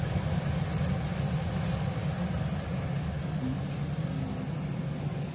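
Steady low hum with an even hiss over it, from a gas stove where a kadai of mushroom and tomato curry is cooking over a lit burner.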